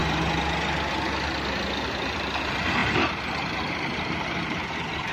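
Tractor diesel engine running steadily close by, pulling a trolley loaded with sand.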